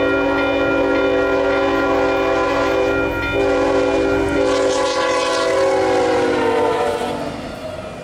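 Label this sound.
freight train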